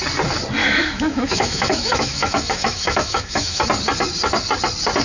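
Small servo-driven robot dog walking on a glass tabletop. From about one and a half seconds in, its servo motors give a steady high whir and its feet tap the glass in a quick run of clicks.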